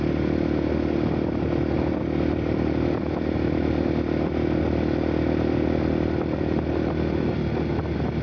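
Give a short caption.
Motorcycle engine running steadily at an even cruising speed, with noise from the ride over it.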